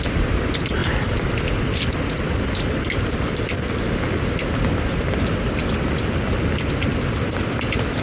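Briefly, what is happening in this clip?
Water dripping and pattering in scattered small ticks over a steady low rumble.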